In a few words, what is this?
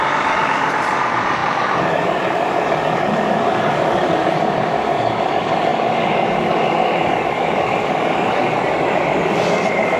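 RC truck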